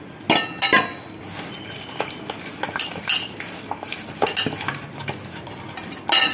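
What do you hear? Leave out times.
Gram-flour batter being mixed by hand in a stainless-steel bowl: soft stirring with irregular clinks and knocks of fingers against the steel.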